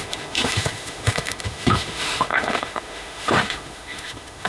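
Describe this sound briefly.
Cut log rounds knocking and clattering together as firewood is handled and stacked: irregular wooden knocks.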